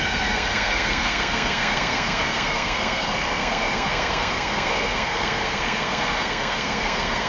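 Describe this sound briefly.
A Class 66 diesel locomotive, its two-stroke V12 engine running, passes at the head of a long train of biomass hopper wagons.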